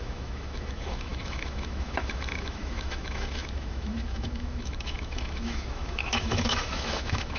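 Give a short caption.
Siamese kittens' claws scrabbling and tapping on a plywood box edge.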